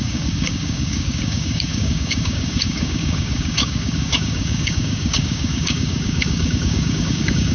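A person eating: irregular short sharp clicks of chewing and lip smacking, a dozen or so, over a steady low rumble.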